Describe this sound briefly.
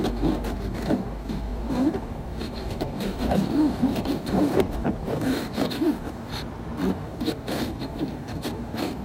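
A pen scratching and rubbing over a lampshade in short, irregular strokes.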